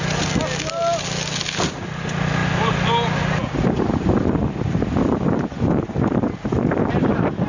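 Voices of a rescue crew over a steady engine hum. The hum stops about three and a half seconds in and gives way to a dense, uneven rumbling and knocking noise.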